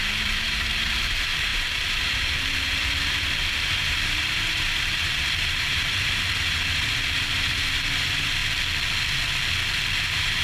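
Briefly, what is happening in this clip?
Nissan Skyline ER34 driving at speed, heard through a camera mounted on the outside of the car: steady wind and road noise over the engine's low drone.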